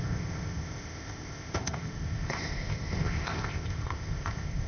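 A few faint, irregular clicks and taps of a soldering iron and small tools on a circuit board while the legs of a newly fitted power IC are soldered, over a faint steady low hum.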